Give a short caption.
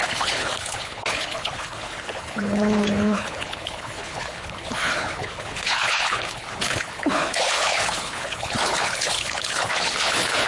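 Hands splashing and sloshing in shallow stream water, in irregular bursts, as a woman gropes in the mud of the streambed.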